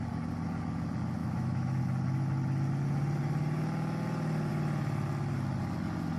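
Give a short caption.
Pulling pickup truck's engine running at a low, steady speed.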